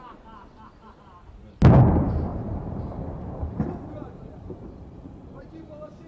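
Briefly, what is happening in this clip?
Heavy artillery explosions at a distance.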